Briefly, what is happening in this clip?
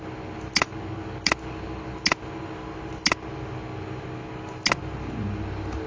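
Computer mouse clicking, seven sharp single clicks at uneven intervals, over a faint steady hum.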